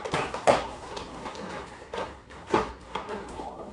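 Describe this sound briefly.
Acrylic paint tubes being rummaged through and handled.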